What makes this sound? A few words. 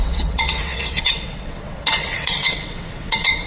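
spoon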